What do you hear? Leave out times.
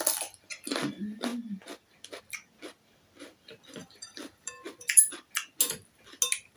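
A person chewing a mouthful of noodles, with irregular light clicks of a metal fork and spoon against a ceramic bowl.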